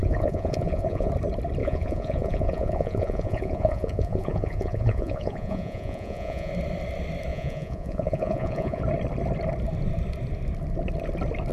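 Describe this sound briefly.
Underwater sound through a camera housing.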